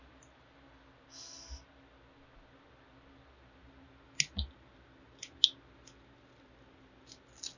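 Small scissors snipping the leathery shell of a ball python egg to open it before hatching. There are a few sharp little snips and clicks, two pairs about halfway through and a cluster near the end, in an otherwise quiet small space.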